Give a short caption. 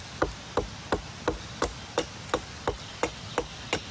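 Hatchet chopping into the top face of a log, hewing it flat.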